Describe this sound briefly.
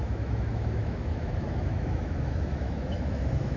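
Urban road traffic: a steady wash of road noise.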